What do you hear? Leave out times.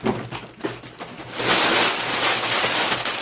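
Plastic bags of kit parts crinkling and rustling as they are pulled out of a cardboard box, with the box lid scraping as it is lifted off.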